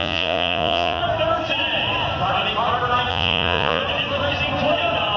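Indistinct speech over the steady din of a large crowd.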